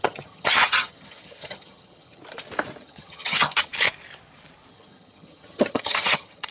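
Metal hoe chopping into dry, crumbly clay soil and scraping it aside, about three strokes a couple of seconds apart, each a sharp hit followed by a gritty scrape.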